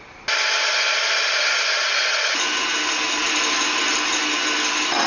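Steady whirring of a small electric motor that cuts in abruptly about half a second in and changes character twice, in spliced stretches.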